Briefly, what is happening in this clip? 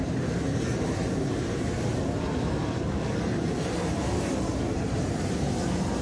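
Sprintcar V8 engines running loud and steady on a dirt track, their pitch wavering up and down as the cars race.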